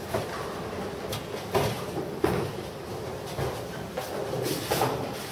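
Bowling alley lanes: the steady low rumble of bowling balls rolling down wooden lanes, broken by several sharp clatters and knocks of balls and pins.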